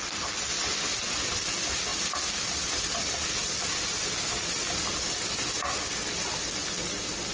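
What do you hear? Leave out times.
Chopped onion, green bell pepper and tomato sizzling steadily in a frying pan while being stirred with a wooden spoon, with occasional short sharp knocks.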